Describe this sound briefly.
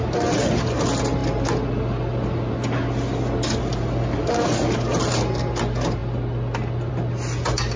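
Color printer running a print job.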